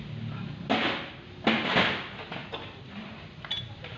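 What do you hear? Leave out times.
Metal clinks and knocks of parts and tools being handled on a Honda XRM110's stripped-down engine.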